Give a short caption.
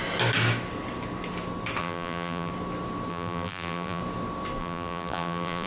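Snow crab legs' shells being cracked and snapped open by hand.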